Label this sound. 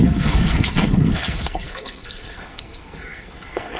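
water splashing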